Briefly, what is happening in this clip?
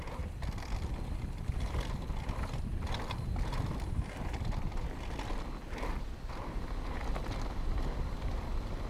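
Mountain bike rolling downhill at speed over dirt and loose gravel: a steady rumble of tyres on the surface, with frequent clicks and knocks from the bike's rattling parts.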